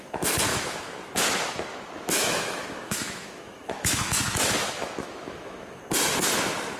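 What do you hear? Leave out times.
A dense barrage of aerial fireworks.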